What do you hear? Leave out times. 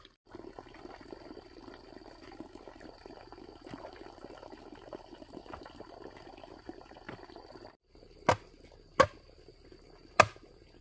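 Water trickling and splashing, with a high insect chirp pulsing steadily.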